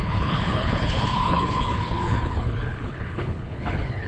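Seven Dwarfs Mine Train roller coaster car rolling along its track with a steady low rumble. A thin, high held tone rides over it for about a second and a half, starting about a second in.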